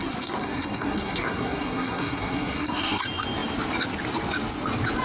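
Dry papery garlic skins crackling as raw cloves are peeled by hand: many small crisp clicks and rustles over a steady background hiss.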